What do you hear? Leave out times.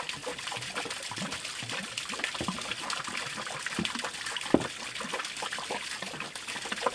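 Water pouring from cut bamboo spouts and a turning bamboo waterwheel, trickling and splashing into a shallow stone-lined pond, with many small drips and splashes.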